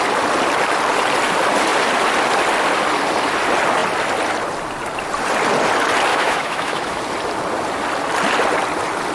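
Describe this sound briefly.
Ocean surf.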